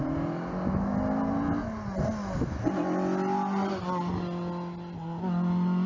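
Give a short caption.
Classic Ford Escort Mk2 rally car's engine revving hard as it accelerates along the stage, the pitch climbing through the gears with a short drop at each gear change.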